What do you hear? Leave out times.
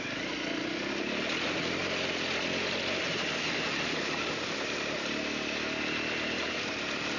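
Honda CRF250L single-cylinder four-stroke motorcycle engine running under way on a rough gravel track, heard from on the bike.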